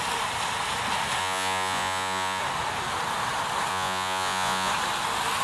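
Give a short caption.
Steady outdoor background noise.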